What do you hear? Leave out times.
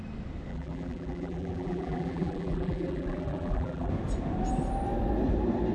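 Electric tram passing close by.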